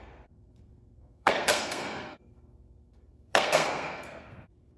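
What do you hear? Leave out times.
Baseball batting practice.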